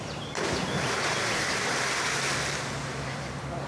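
A person plunging into the river: a sudden splash about half a second in, then about two seconds of churning, spraying water that swells and dies away.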